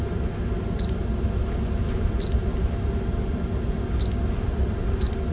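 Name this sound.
console beep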